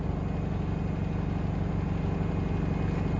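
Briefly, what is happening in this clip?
Tractor-driven Junkkari HJ500 wood chipper running steadily.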